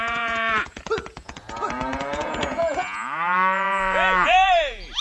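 Cattle mooing: a short moo at the start, then a long moo from about three seconds in that rises and falls in pitch, over a rapid clatter of clicks in the first half.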